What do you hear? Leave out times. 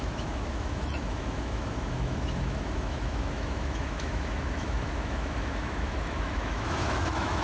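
Road traffic at a level crossing on a wet road: a steady low rumble of cars.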